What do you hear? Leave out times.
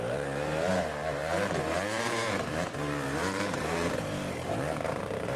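Off-road dirt bike engine revving hard on a steep, muddy climb, its pitch rising and falling again and again as the throttle is worked.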